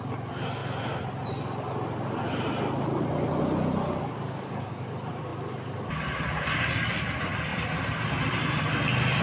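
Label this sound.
motor scooter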